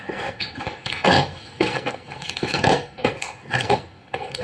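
Cardboard and paper phone-box packaging being handled as the insert is worked out of the box: a string of irregular rustles, scrapes and knocks, the sharpest about a second in.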